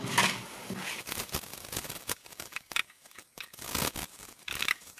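Paper towel rubbing and crinkling as it wipes a small etched circuit board, in a series of short scratchy strokes.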